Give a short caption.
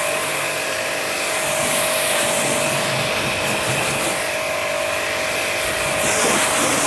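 Ballorex B7KS-CW130 2300-watt electric high-pressure washer running steadily while its jet sprays water onto a car's bodywork: a steady motor whine under the hiss of the spray.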